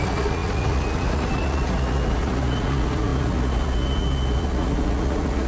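Quest Kodiak's Pratt & Whitney PT6A turboprop engine and propeller coming up to takeoff power at the start of the takeoff roll: a steady drone with a faint whine rising slowly in pitch, the low end growing stronger about three and a half seconds in.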